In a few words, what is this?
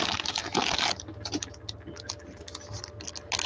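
card pack wrapper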